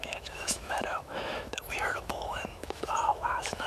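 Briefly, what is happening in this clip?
A man whispering close to the microphone in short phrases.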